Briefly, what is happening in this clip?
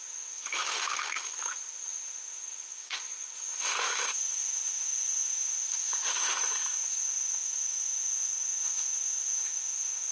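Hands splashing and sloshing water in a metal bowl of snails as the snail meat is pulled out and rinsed, with sharp clicks of shells knocking together, over a steady high-pitched whine.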